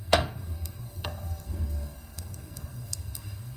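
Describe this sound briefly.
Chocolate chip pancake batter frying in a hot non-stick pan with a faint, steady sizzle over a low hum.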